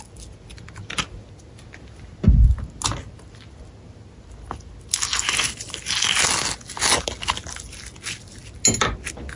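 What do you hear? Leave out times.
Glossy slime and soft clay being pressed, kneaded and pulled apart by hand, giving sticky clicks and pops in irregular runs.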